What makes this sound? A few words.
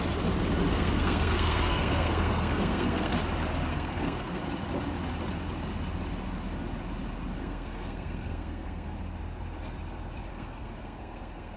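diesel locomotive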